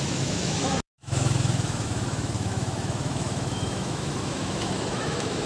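Street noise with a motor vehicle engine running close by, a steady low hum. It drops out for a split second about half a second in and comes back slightly louder.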